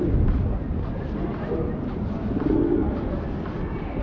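Feral pigeons cooing, a few low coos over the steady hum of a pedestrian street.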